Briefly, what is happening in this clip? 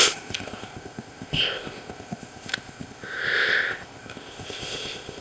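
A few short rustling noises and light clicks close to the microphone over a faint steady hum.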